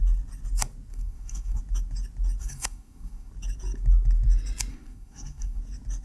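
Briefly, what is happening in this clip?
Broad nib of a Ranga Model 5 fountain pen writing on lined paper, heard close up: a faint, irregular scratching of nib on paper that follows the strokes of the letters, with occasional sharp ticks. The nib runs smoothly with a little feedback and does not scratch.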